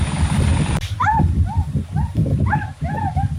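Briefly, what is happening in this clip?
A steady rumbling noise.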